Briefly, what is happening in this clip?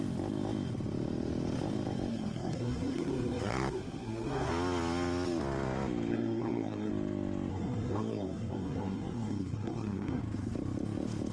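Pit bike's single-cylinder four-stroke engine running and revving up and down as it is ridden over dirt and gravel, heard close from a helmet camera with wind on the microphone.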